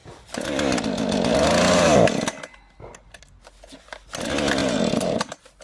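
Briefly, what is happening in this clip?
Husqvarna 440 X-Torq two-stroke chainsaw being cold-started.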